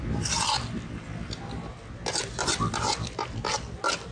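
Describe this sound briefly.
Steel ladle stirring thick goat lung and liver gravy in an aluminium pot: irregular scrapes, knocks against the pot and wet squelches of the meat.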